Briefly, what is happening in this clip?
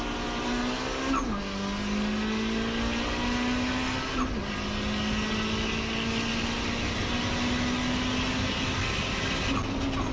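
Turbocharged Honda Civic four-cylinder engine at full throttle, heard from inside the car, revving out toward 7,000 rpm while accelerating hard through the gears.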